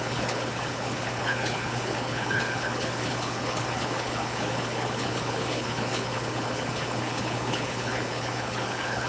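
Hilliard's chocolate enrober running: a steady motor hum under a constant rushing noise as the machine circulates chocolate over the moving conveyor, with a few faint ticks.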